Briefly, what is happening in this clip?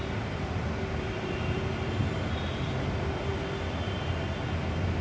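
Steady even background noise with a faint low hum.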